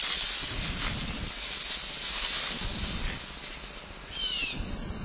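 Steady outdoor hiss and low rumble picked up by a security camera's microphone, with a short bird call about four and a half seconds in.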